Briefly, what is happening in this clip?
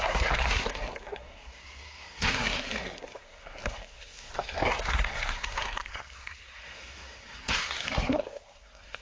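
Small sea waves washing over a camera held at the waterline, at times briefly swamping it.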